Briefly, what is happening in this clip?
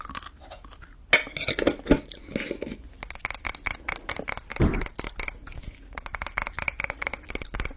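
Glass jar of homemade granola tapped close to the microphones: long runs of rapid, even glassy clicks with the jar ringing.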